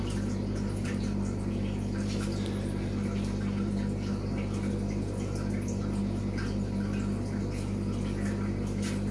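Steady low hum with faint scattered clicks. Near the end, a sharp click and the start of a short high-pitched call from a pet, a whine or meow.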